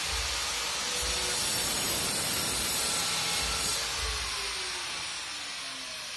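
Corded electric drill running as it bores into a plastered masonry wall: a loud, steady rushing noise that eases off over the last few seconds.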